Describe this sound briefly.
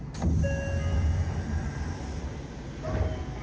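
Yokohama Blue Line 3000R subway train (Mitsubishi IGBT-VVVF) rumbling at low speed as it comes to a stop at a platform.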